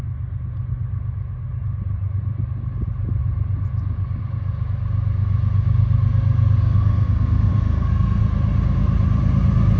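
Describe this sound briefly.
Intermodal freight cars rolling past, a steady rumble and clatter of wheels on the rails.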